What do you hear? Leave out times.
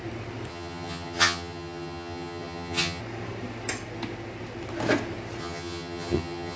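A spoon clinking against a bowl now and then as chopped raw vegetables are mixed.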